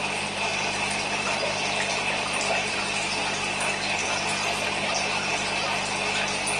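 Aquarium filter pump running, with water trickling and bubbling steadily over a low, steady electrical hum.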